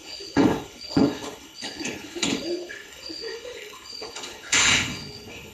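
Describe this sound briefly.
An aluminium kettle clunks a few times as it is set on the grate of a Rinnai gas stove.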